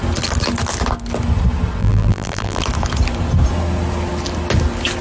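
Car tyre rolling onto small plastic containers and crushing them: a quick cluster of sharp cracks and crunches in the first second, more crackling around the middle, and a single sharp snap near the end, over a low rumble.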